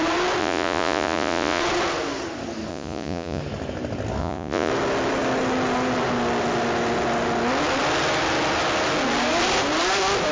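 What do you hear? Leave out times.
Drag-racing import cars on slicks: high-revving race engines climbing and dropping in pitch through launches and gear changes, with a burnout's tyre squeal, the sound jumping abruptly from one car's run to another's a few times.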